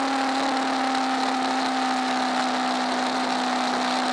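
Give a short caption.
Hyper Pro Racer race car's engine heard on board, running hard the whole time.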